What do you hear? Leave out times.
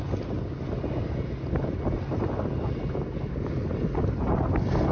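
Wind buffeting the microphone in gusts over the rush and splash of choppy water along a small sailboat's hull as it sails.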